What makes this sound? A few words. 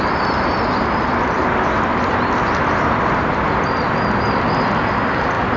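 outdoor ambience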